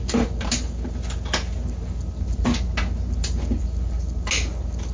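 A handful of light, sharp clicks and rustles from hands handling a white plastic cosplay helmet, the loudest near the end.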